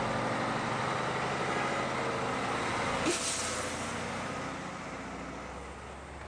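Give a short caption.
The diesel engine of a heavy prime mover running as it slowly pulls a B-double race car transporter past.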